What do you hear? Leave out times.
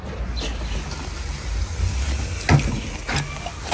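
Large kitchen knife cutting through raw beef heart on a thick wooden chopping board: the blade rubs and scrapes through the meat, and several sharp knocks come where it strikes the board.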